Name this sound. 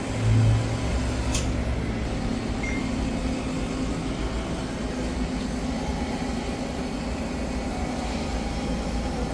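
misting fan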